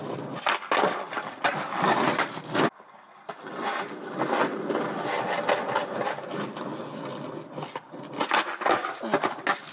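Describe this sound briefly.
Skateboard doing flatground tricks on asphalt.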